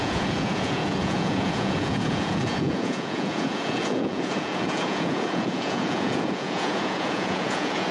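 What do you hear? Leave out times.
Loaded two-tier car-carrier freight wagons rolling past: a steady rumble of steel wheels on rail.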